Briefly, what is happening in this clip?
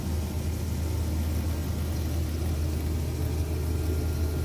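Combine harvester running steadily, heard from inside the cab: a constant low engine hum that does not change.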